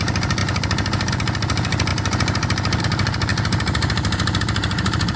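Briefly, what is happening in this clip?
A wooden fishing boat's inboard engine running steadily while under way, a low even thrum with no change in speed.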